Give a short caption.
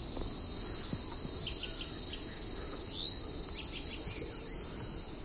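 A steady, high-pitched insect chorus, typical of crickets, with short chirping notes in groups of three or four and a couple of brief rising calls over it.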